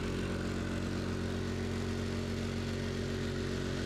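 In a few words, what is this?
stump grinder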